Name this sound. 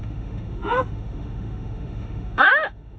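woman humming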